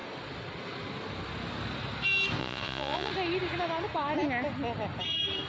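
Road traffic with engines running, and two short vehicle-horn toots, about two seconds in and again near the end.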